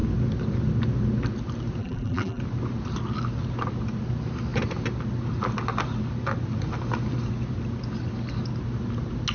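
Close-up chewing of green grapes, with small wet crunches and clicks from the mouth. There is a brief hummed voice sound near the end.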